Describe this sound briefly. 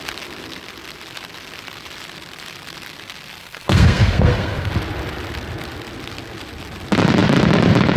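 Large 12-inch shakudama firework shells launching and bursting.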